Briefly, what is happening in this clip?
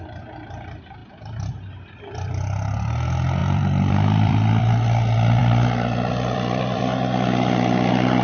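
Diesel machinery running steadily, with scattered clicks and scrapes.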